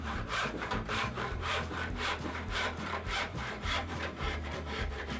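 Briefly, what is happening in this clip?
Handsaw cutting through a board clamped in a Moxon vise.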